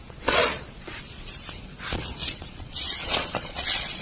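Hand rubbing and handling the paper pages of a sketchbook: a sharp swish about half a second in, then a longer stretch of rustling.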